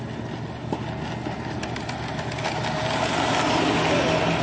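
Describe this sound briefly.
G gauge model train rolling past close by on outdoor track, its wheels rumbling and clicking over the rails.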